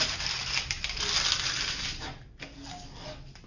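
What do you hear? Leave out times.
Clear plastic cover film on a diamond painting canvas crinkling and rustling as it is smoothed flat and pressed down with a rod.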